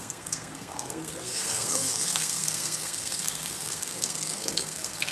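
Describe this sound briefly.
Egg-coated chicken kebabs shallow-frying in hot oil, a steady sizzle with small crackles.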